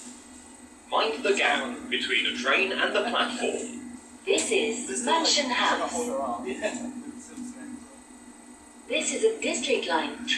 Soundscapes > Urban
Recording from inside the train arriving at Mansion House station on District Line. doors opening and standard announcement including the iconic "Mind the Gap", the name of the station, the line and the next station. Recorded on an A02 Samsung phone ; May 9, 2025 ; 10:14
Ambiant, announcement, Field-recording, London-underground